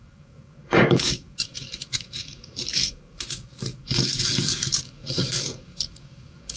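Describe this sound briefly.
Bimetallic 2-euro coins clinking as they are handled and dropped among other coins.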